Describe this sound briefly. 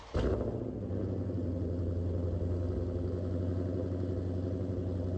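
Jeep Grand Cherokee SRT's 6.4-litre HEMI V8 starting up through its dual exhaust.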